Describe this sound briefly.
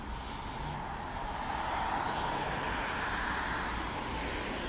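Road traffic passing.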